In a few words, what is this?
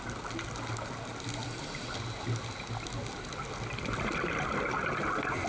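scuba bubbles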